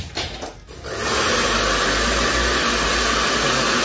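A hair dryer switched on about a second in, blowing with a steady rush of air, after a few light clicks.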